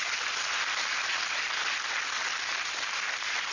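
Studio audience applauding: many hands clapping in a steady, dense patter.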